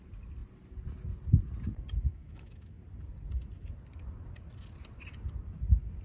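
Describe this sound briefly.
Vegetable peeler cutting the skin off a raw turnip in short, irregular scraping strokes, with a few soft low thumps.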